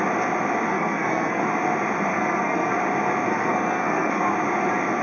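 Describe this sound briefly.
Cabin noise of a Boeing 777-200 taxiing: a steady rushing hum from the engines at taxi power, with a faint steady whine running through it.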